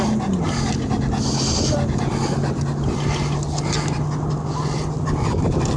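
German Shepherd dog panting. Under it runs a steady low hum that drops in pitch about half a second in.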